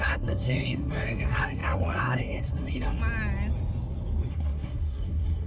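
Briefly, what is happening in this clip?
Steady low rumble of a car heard from inside its cabin.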